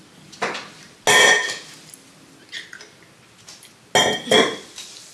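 Hard clinks and clacks from a white insulated tumbler being handled, its lid and handle knocking and the cup knocking on a granite countertop. The loudest knock comes about a second in and rings briefly, and a quick double clack follows near the end.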